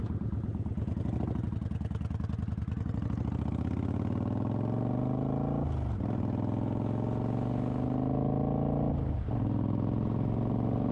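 Kawasaki Vulcan 900 V-twin engine pulling away and accelerating, its note rising steadily through each gear and dipping briefly at two upshifts, about five and a half and nine seconds in. Two short clicks sound at the start.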